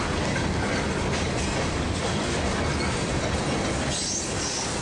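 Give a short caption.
CSX freight train's cars rolling past close by: a steady, loud rumble and clatter of steel wheels on the rails.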